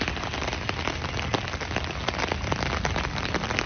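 Rain pattering on an umbrella canopy overhead: a steady hiss dotted with many separate sharp drop hits.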